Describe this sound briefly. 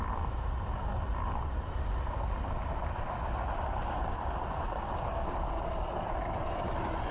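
Scania 164 V8 truck with open straight-pipe exhaust running at road speed: a deep, steady V8 exhaust drone.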